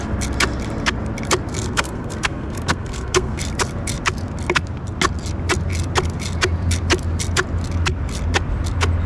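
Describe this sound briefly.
A wooden pestle working in a metal mug.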